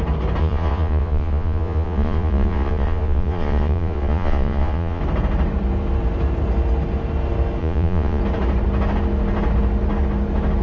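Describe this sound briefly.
Takeuchi compact track loader's diesel engine running steadily while it moves a trailer loaded with lumber: a loud low rumble with a steady drone over it, and a lower tone that comes and goes.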